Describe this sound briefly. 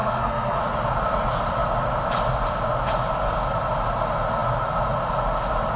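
Refuse crane's grab bucket over an incinerator feed hopper: a steady mechanical hum of the plant and crane, broken by a few sharp creaks and clicks.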